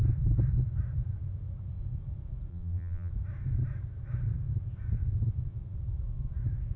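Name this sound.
crow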